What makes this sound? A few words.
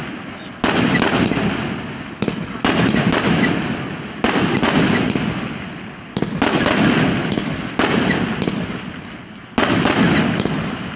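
fireworks cake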